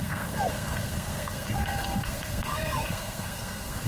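Outdoor field ambience: a steady low rumble of wind on the microphone, with faint distant voices and a few short high chirps and clicks.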